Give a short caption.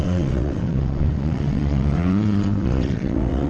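Motocross bike engine heard from the rider's helmet, revving hard and dropping back over and over as the rider works the throttle and shifts through the gears.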